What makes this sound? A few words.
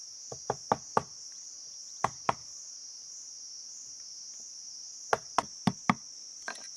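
machete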